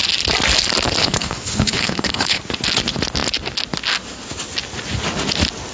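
Crackling, rustling handling noise of clothing being adjusted by hand at the chest. It comes in a dense run of crinkles and clicks for the first second and a half, then thins to scattered clicks.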